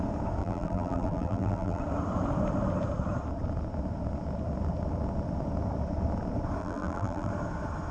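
Steady rush of wind buffeting the microphone of a mountain bike rider's camera during a fast downhill run, mixed with the rolling noise of knobby tyres on asphalt.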